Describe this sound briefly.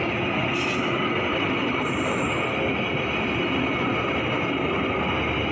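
Passenger train coaches rolling past at close range: a steady rumble of steel wheels on the rails.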